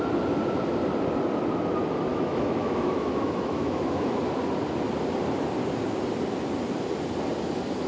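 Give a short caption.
Nagano Electric Railway 8500-series electric train (ex-Tokyu 8500) approaching through an underground tunnel and arriving at the platform.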